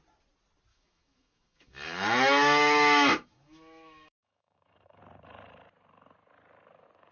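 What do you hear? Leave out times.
Holstein dairy cows mooing.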